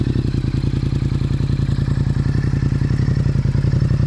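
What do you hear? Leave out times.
The 689 cc parallel-twin engine of a 2020 Yamaha XSR700, breathing through an Ixrace MK2 full aftermarket exhaust, starts up on the electric starter and settles into a steady idle.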